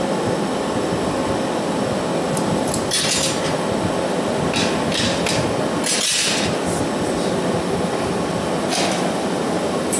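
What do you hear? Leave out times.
Steady roar of a glassblowing studio's furnaces and exhaust fans, with a few sharp metallic clinks of tools against the steel marver table.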